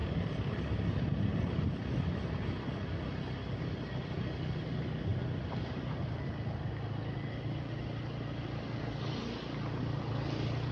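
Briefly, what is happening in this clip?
Motorcycle engine running steadily under way, with wind rushing over the microphone.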